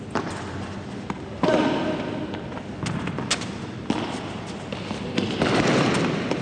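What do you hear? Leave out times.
Padel ball being hit with paddles and bouncing off the court and glass walls: sharp knocks at irregular intervals, over a steady murmur of crowd voices.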